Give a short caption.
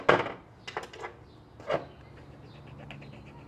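Hand file scraping across a lead jig head to smooth off the cut sprue.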